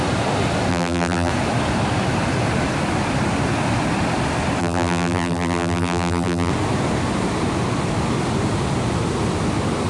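Muddy floodwater rushing out through the open sluice gates of a reservoir outlet and churning in the channel below: a steady, loud rush of water from a flood discharge after extreme rain.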